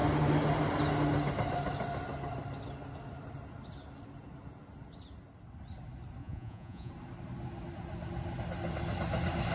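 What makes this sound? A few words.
train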